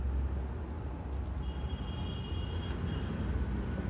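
Steady low rumble of roadside traffic, with a faint high tone lasting about a second and a half around the middle.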